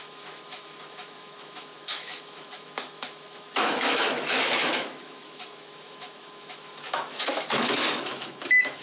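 Metal baking tray scraped along the racks of a Rinnai gas oven, then a clatter as the oven door is shut. A short beep follows, and a hum rises and settles into a steady tone near the end as the oven starts running again.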